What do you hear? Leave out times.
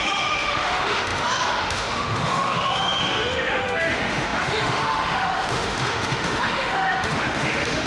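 Taekwondo fighters' feet stepping and stamping on the competition mat, with kicks thudding on the body protectors.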